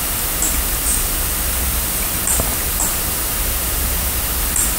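A handful of faint computer mouse clicks at irregular intervals over a low background hiss.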